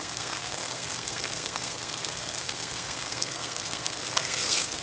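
Pot of pork kimchi stew simmering on the heat: a steady sizzling, bubbling hiss. A couple of short, louder noises stand out near the end.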